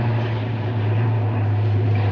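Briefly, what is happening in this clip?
Twin-engine airliner passing overhead.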